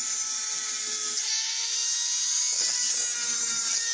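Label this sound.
rotary tool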